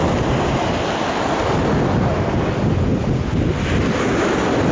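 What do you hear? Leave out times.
Sea surf breaking and washing up a pebble beach, with wind rumbling on the microphone.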